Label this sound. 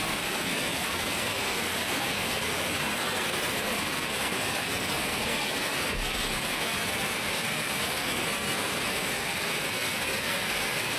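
flowing water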